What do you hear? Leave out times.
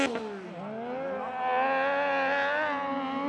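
Triumph 675 three-cylinder motorcycle engine in an Ape proto race car, driven hard on snow.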